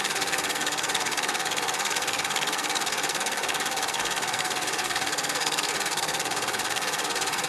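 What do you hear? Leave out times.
Steady mechanical whir and hum of a Super 8 film projector running, with a constant hiss.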